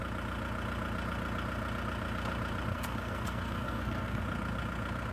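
Tractor diesel engine running steadily at low revs, with a steady high whine over it that sets in at the start.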